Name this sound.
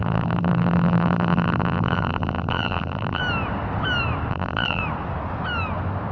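bird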